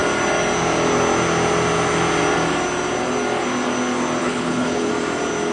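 Tsugami BS-20BII CNC Swiss lathe running with its main spindle turning at 2500 RPM: a steady machine hum with a high, steady whine over it.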